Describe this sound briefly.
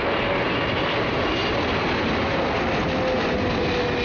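Boeing 777F cargo jet's twin GE90 engines roaring past on arrival.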